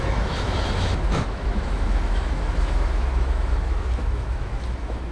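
Steady low rumble of city street noise, with a single sharp click about a second in.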